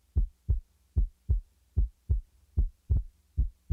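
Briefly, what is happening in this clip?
Human heart sounds as heard through a stethoscope: a steady, regular run of lub-dub beats with a faint low hum behind them.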